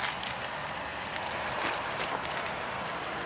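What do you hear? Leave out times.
Riding a bicycle beside a highway: a steady rush of wind and tyre noise with frequent sharp rattles and knocks as the bike goes over rough ground, and car traffic passing on the road alongside.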